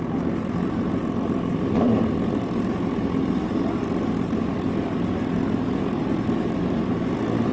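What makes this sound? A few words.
motorcycle engine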